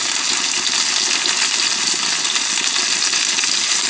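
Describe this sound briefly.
Food sizzling in a hot pan on the grill: a steady crackling hiss.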